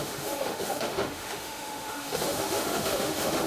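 Goose pieces frying in hot oil in a pan over a high flame, sizzling, with a metal ladle scraping and clanking against the pan a few times. It grows louder a little past halfway.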